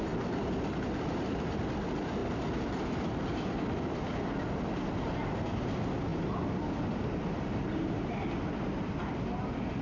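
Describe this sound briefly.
New York City Subway 7 line train running past, a loud steady rumble of wheels on rail with clickety-clack and some wheel squeal.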